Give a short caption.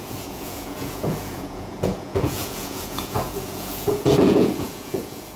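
A fork knocking and scraping on a plate during a meal, with scattered short clatters.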